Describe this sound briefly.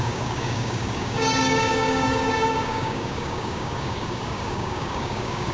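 Passenger coaches of a diesel-hauled express rolling past on the track, a steady rumble of wheels on rails.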